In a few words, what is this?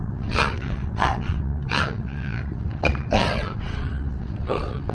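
breathing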